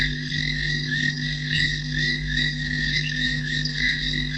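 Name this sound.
frog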